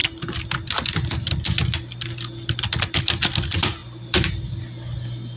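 Typing on a computer keyboard: a quick, irregular run of key clicks that stops about four and a half seconds in.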